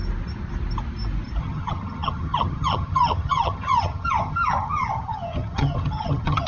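Australian shepherd puppy whimpering, a quick run of short, high, falling whines, about two or three a second, in fear of going down the stairs. A few sharp clicks come near the end.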